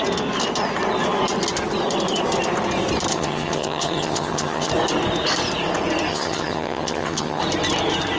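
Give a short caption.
Red Radio Flyer toy wagon rolling along a dirt path, its wheels and body rattling with many small irregular clicks, over a steady murmur of background voices.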